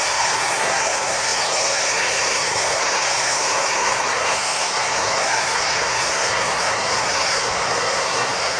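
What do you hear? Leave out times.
Lockheed C-130 Hercules transport's four turboprop engines running on the ground, a loud, steady, unbroken engine noise.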